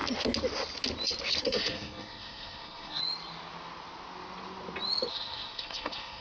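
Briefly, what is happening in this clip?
A boxer puppy's claws clicking and scrabbling on a plastic children's slide, in two bursts.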